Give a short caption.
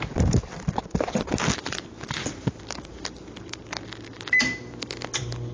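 A series of sharp knocks and thumps as a Nintendo 64's plastic case is handled and set inside a microwave oven.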